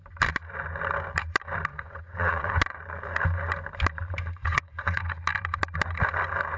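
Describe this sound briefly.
Handling noise picked up by a camera mounted on a paintball bow: irregular knocks, clicks and rubbing as the bow is held and moved, over a steady low hum.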